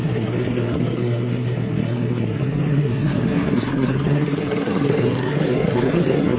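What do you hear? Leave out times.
Motorcycle engine running while ridden at low speed, heard from on the bike.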